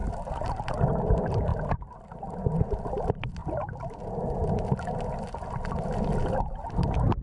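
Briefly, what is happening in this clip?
Underwater sound picked up by a camera inside its waterproof housing: a muffled low rumble of moving water with a steady hum and many scattered knocks. The sound dips briefly a few times.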